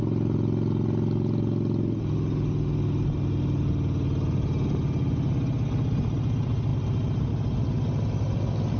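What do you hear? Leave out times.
Harley-Davidson Sportster 883's air-cooled V-twin engine running while riding, its pitch stepping up and down a few times with throttle and gear changes.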